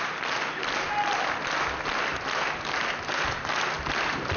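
Concert audience applauding, clapping together in a steady rhythm.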